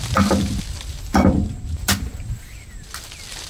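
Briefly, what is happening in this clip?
Food being handled and cut.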